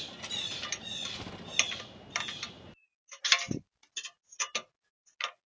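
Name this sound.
bird pecking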